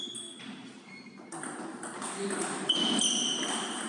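Table tennis rally: the celluloid-type ball clicking off the table and the rubber bats, each hit a short, high ping that rings on briefly in the large hall, with the sharpest hit just before three seconds in.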